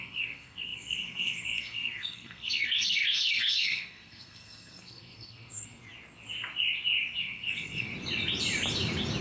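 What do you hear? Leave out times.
Songbirds singing.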